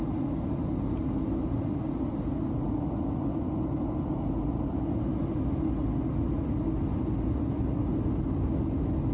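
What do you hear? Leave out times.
Steady cabin noise aboard a Boeing 737-800.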